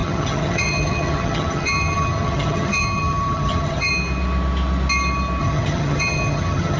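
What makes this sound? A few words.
diesel locomotive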